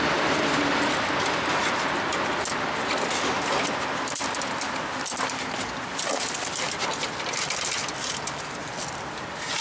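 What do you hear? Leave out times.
Coiled metal brake line being snaked through a car's rear suspension and underbody, with irregular sharp clicks and taps as the tubing knocks against metal parts.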